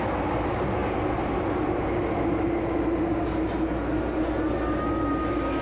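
Hong Kong MTR subway car running through a curve: the steady rumble and hum of the train in motion, with a thin high whine joining about five seconds in.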